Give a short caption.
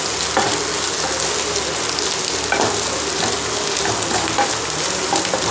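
Sliced onions and curry leaves sizzling in hot oil in a kadai, stirred continuously with a wooden spatula that scrapes and clicks against the pan. The onions are being sautéed to golden brown.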